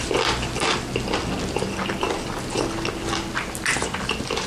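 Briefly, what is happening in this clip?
A person chewing a mouthful of soft fried chicken drenched in chili sambal, close to the microphone: irregular wet mouth smacks and small clicks.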